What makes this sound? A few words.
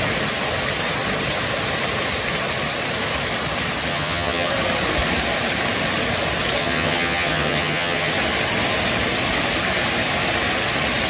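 stream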